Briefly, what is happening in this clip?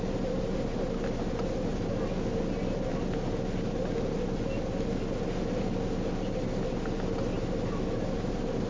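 Steady low hum of an idling car engine, unchanging throughout.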